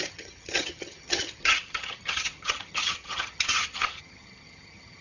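Pepper mill being twisted over the pot, grinding in quick crunching strokes about three or four a second, stopping about four seconds in.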